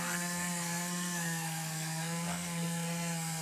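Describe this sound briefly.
Stihl MS 170 two-stroke chainsaw running at full throttle while cutting through a tree trunk, its engine note wavering continuously as the chain bites into the wood.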